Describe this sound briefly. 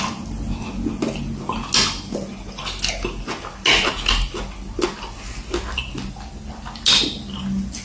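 Close-up mouth sounds of a person eating meat off a bone by hand: chewing, sucking and lip-smacking, heard as irregular clicks and smacks, a few sharper than the rest.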